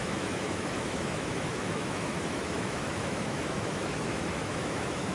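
River rapids rushing steadily around a rock, a loud, even roar of white water.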